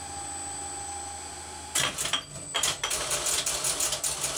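Single-motor, 3D-printed Magnus propeller test rig running with a steady whir and a held whine. About two seconds in it breaks into a fast, irregular mechanical clatter of rapid clicks.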